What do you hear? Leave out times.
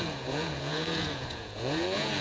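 Snowmobile engine revving hard and easing off again and again.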